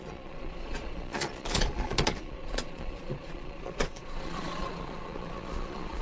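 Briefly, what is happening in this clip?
John Deere tractor's diesel engine running, heard from inside the cab.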